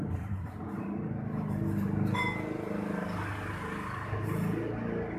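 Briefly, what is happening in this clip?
A motor vehicle engine runs close by.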